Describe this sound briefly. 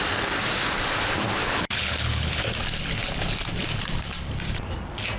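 Smouldering sugar-snake pans being doused.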